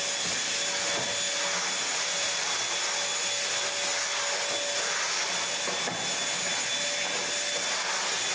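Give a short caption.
Vacuum cleaner running steadily, a loud even rush of air with a constant motor whine, picking up a mess on the floor.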